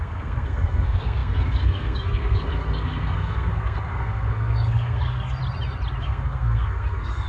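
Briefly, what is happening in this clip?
Songbirds chirping and singing in a morning chorus, many short overlapping calls, over a steady low rumble.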